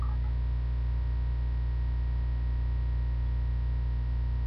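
Steady low electrical hum, with a faint high steady tone above it: mains hum on the recording.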